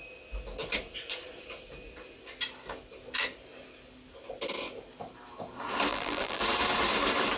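Small black vintage sewing machine stitching in one fast run of about two seconds near the end, sewing through cork fabric. Before it come a few light scattered clicks from handling the work.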